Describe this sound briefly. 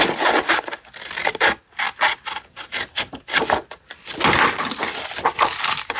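Scissors cutting through paper.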